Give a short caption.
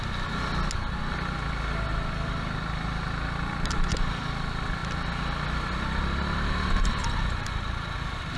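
Go-kart engine heard from onboard during laps of an indoor track, its pitch rising and falling as the kart accelerates out of corners and slows into them.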